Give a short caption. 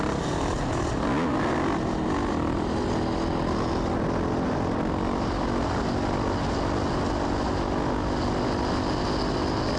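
KTM EXC-F four-stroke single-cylinder dirt bike engine running under the rider, loud and continuous, its pitch rising and falling with the throttle.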